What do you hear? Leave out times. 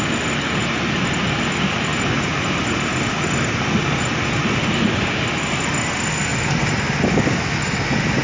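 Steady road and engine noise of a moving car, heard from inside its cabin.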